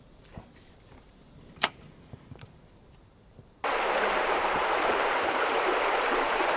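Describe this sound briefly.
Short clips of fishing from a packraft.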